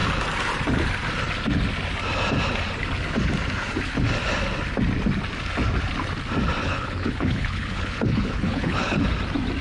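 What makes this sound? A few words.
kayak pedal drive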